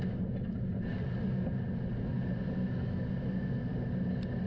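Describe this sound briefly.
A motor vehicle running at a steady, unchanging engine speed.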